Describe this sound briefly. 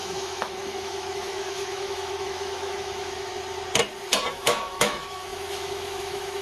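Hammer blows on a car body panel during collision repair, over a steady mechanical hum.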